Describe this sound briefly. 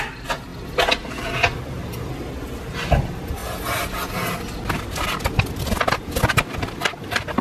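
Kitchen knife cutting frozen pork shoulder on a plastic cutting board.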